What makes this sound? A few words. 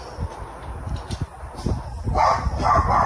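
dog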